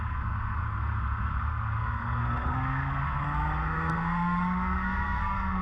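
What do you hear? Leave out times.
Racing kart engine at race pace.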